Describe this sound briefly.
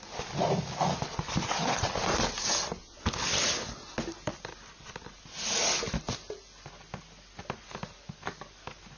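A cardboard parcel sealed with brown packing tape being handled and worked open by hand.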